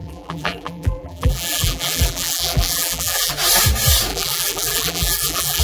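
Steel chip breaker of a Stanley No. 4 hand plane rubbed back and forth by hand on sandpaper taped to a flat sheet: rhythmic rasping strokes, about two to three a second, starting about one and a half seconds in. The sanding takes off surface rust and levels an uneven edge.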